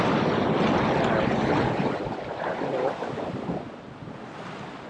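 Sea surf washing against a rock ledge: a loud rush of water at the start that dies away over about four seconds into a lower, steady wash.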